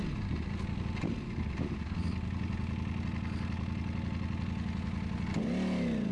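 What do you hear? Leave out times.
Ducati Panigale V4's V4 engine heard onboard. It runs steadily at low speed.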